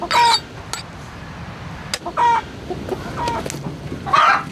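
Hens clucking: about four short calls spaced apart, the last near the end the loudest and longest, with a few sharp ticks in between.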